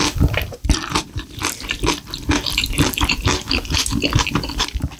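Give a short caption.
Close-miked eating: slurps of black bean instant noodles and crunchy chewing of kimchi.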